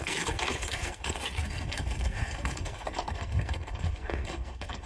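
Hikers' boots and trekking poles clicking and scuffing on a rocky trail: irregular sharp taps, several a second, with a low rumble beneath.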